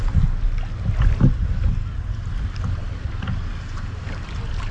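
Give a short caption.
Water splashing and lapping around a camera held at the surface by a swimmer, with a steady low buffeting on the microphone.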